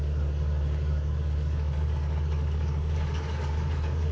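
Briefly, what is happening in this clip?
Kato NK-200H truck crane's diesel engine running steadily while the crane is driven on the road, heard from inside the cab as a loud, deep drone.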